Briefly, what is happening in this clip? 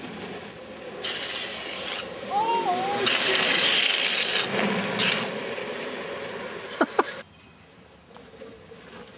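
Longboard wheels rolling and sliding on asphalt as riders drift through a corner, in two passes that build and fade, with shouts over them.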